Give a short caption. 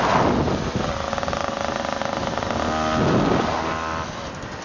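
Vespa scooter engines running during a group ride.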